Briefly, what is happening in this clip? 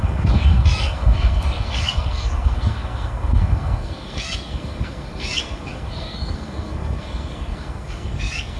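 Birds calling: many short, high chirps falling in pitch, repeated throughout.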